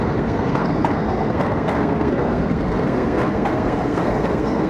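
Jakarta KRL commuter electric train running past close along the platform: a loud, steady rolling rumble with repeated sharp clicks as the wheels cross rail joints.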